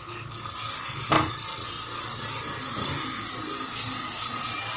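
Silicone spatula stirring and scraping chicken and potato curry as it fries in a pan, with one sharp knock about a second in.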